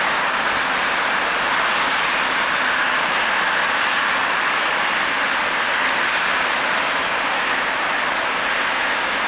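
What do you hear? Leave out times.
Freight train of tank wagons and boxcars rolling slowly past, a steady rushing noise with no clear wheel rhythm.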